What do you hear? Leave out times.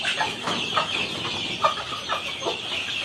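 A flock of chickens clucking and calling, with a constant chatter of many short, high-pitched calls over occasional lower clucks.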